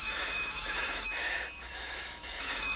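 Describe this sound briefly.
Early-style telephone bell ringing.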